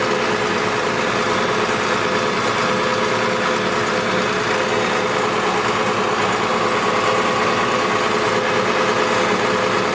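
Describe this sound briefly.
John Deere STS combine harvester running steadily as it harvests corn: a constant engine and machinery drone with a steady hum that holds the same pitch throughout.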